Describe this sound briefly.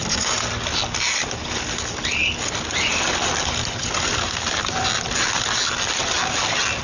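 Large cauliflower leaves rustling and crackling as hands push them aside and work around the head, with sharp snaps now and then. A few faint chicken clucks.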